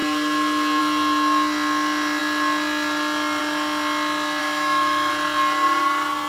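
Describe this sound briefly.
CNC router spindle whining steadily at high speed as its bit cuts a wooden door panel.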